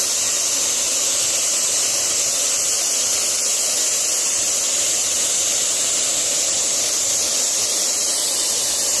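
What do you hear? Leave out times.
Compressed-air gravity-feed spray gun spraying diluted mineral paint: a loud, steady hiss of air and atomised paint.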